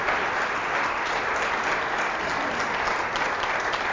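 Audience applauding, steady and dense throughout.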